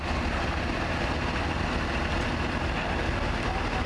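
Engines of military six-wheel cargo trucks running steadily in a convoy, a low rumble under a constant hiss of rain.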